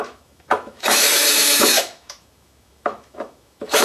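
Cordless drill-driver running in two bursts of about a second each, backing the screws out of a cabinet door hinge, with short clicks between the bursts.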